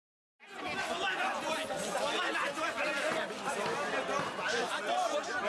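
A brief silence, then a crowd of men all talking at once, their voices overlapping in a steady babble.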